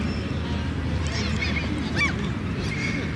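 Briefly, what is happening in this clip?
Outdoor background ambience: a steady low rumble with faint, short high-pitched calls now and then.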